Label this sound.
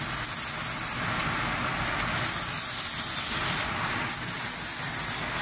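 paint sprayer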